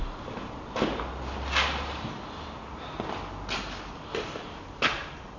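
Scattered light knocks from a large perforated stainless-steel false bottom being handled, with one loud, heavy thump a little before the end.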